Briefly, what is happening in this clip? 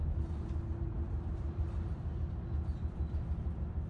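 City bus's diesel engine running as the bus drives along, heard from inside the cabin near the front.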